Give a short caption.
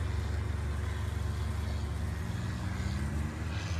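Big Bud 450 tractor's diesel engine running steadily under load while pulling a moldboard plow, a deep drone with several steady tones.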